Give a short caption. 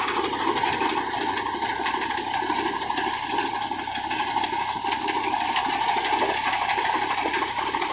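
Al Ghazi tractor's diesel engine running steadily under load while driving a PTO-powered wheat reaper through standing wheat. A steady rushing noise from the reaper and the falling crop runs alongside it.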